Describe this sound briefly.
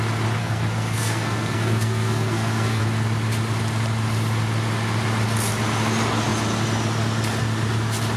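Heavy diesel dump truck engines running with a steady low hum and traffic noise.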